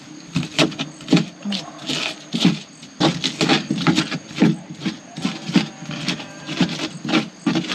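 Pestle knocking and grinding against a mortar, crushing shallots, ginger and bird's-eye chillies coarsely for sambal, in irregular knocks about two or three a second.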